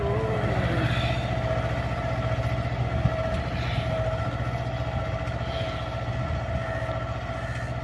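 Diesel engine of a Mahindra 24 HP mini tractor running steadily at a constant speed while it pulls a ridging implement through tilled soil to form furrows.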